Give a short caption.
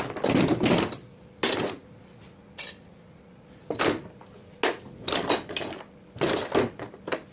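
Irregular metallic clattering and knocks in several short clusters: metal alternator parts and tools being handled during alternator reassembly.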